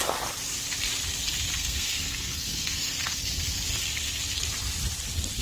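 Splash pad water jets spraying onto concrete: a steady hiss, with an uneven low rumble underneath and a brief louder rush about a third of half a second in.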